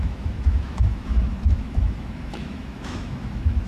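Typing on a laptop keyboard: an irregular scatter of soft key taps and low thumps.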